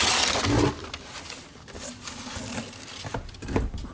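Packaging rustling and crinkling as a parcel is unwrapped by hand, loudest in the first second, then lighter handling rustles with a few soft thumps.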